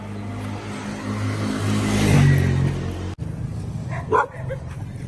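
A motor vehicle drives past close by, its engine growing louder to a peak about two seconds in, then cut off suddenly. Near the end a dog barks.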